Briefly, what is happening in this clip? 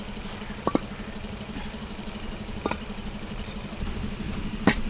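A steady engine-like hum with a heavy low rumble. A few sharp knocks come as fired clay bricks are set down on the ground.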